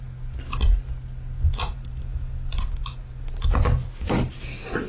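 Irregular sharp plastic clicks and knocks as small clips are pushed into holes in a 3D-printed lid with a screwdriver, with a short rustle near the end.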